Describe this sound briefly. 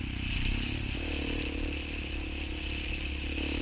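Suzuki LTZ 400 quad's single-cylinder four-stroke engine running under throttle, its revs rising and falling as it is ridden. A few brief knocks cut through it.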